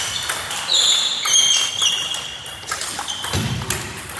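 Table tennis balls clicking off paddles and tables, several rallies at once in a hall. Short high squeaks come through, and a heavy thump lands about three and a half seconds in.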